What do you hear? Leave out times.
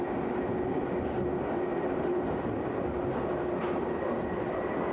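Tokyu 8500 series electric train heard from inside the car as it accelerates.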